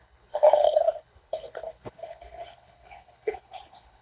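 Cola poured from an aluminium can into a small glass pitcher, splashing and glugging as it fills, loudest about half a second in.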